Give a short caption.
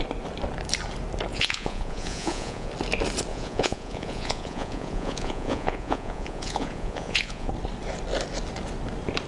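Close-miked chewing and biting of crumb-topped buns, the crisp crust crackling in many short crunches one after another.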